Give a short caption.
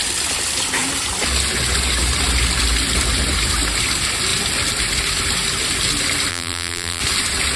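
Water trickling steadily into a shallow spring-fed pond.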